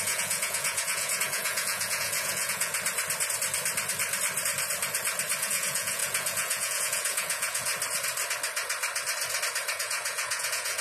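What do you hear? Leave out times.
Combine harvester running steadily as it cuts standing wheat, its engine and machinery giving a loud, rapid, even pulsing.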